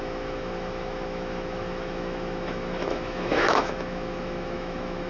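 Steady electrical hum from the room, with faint handling rustle and then two sharp clicks of a small hobby tool being set down on the work table just before four seconds in. A faint tick follows near the end.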